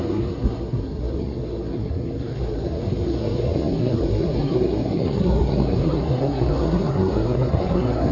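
Surf washing on a beach, mixed with wind rumbling on the microphone: a steady low noise with no distinct events, slowly growing louder and loudest near the end.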